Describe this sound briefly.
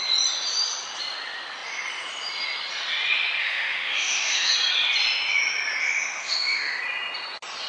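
Many songbirds singing at once: overlapping short whistles and chirps.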